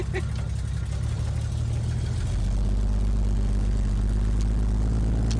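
A 1962 Chevy II Nova's engine running with a steady low drone. About two and a half seconds in it grows louder and fuller, then holds there.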